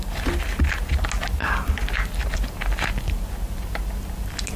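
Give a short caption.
Small alphabet stamps handled close to the microphone, giving irregular light clicks and taps, with a few sharper clicks.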